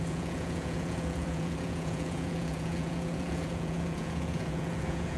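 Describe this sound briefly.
Foundry sand machine running steadily: a constant motor hum over an even mechanical rumble and hiss.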